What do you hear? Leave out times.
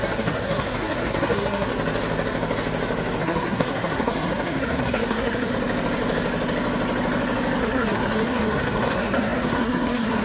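A wooden river cargo boat's engine running steadily as the boat moves along, a constant low drone.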